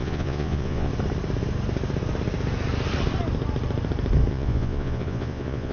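Motorcycle engine running steadily while riding, with a brief low thump about four seconds in.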